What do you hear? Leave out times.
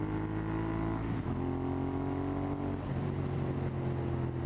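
Motorcycle with Meerkat Norton-style exhausts accelerating through the gears, heard from the rider's seat.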